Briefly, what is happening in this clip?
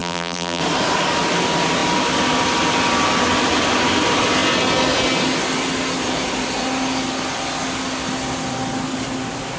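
Steady mechanical drone of the shop air compressor that supplies the CNC turn-mill centre.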